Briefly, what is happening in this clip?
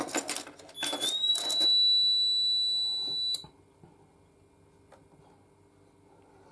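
A few handling knocks and rustles.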